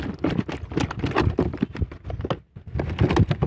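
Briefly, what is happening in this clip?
Handling noise from a plastic-bottle fish trap and its plastic bag: crinkling, knocking and tapping as the trap is opened and emptied. Water spills out, and a catch of eel-like fish wriggles and flops on the grass.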